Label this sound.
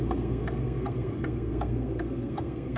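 turn signal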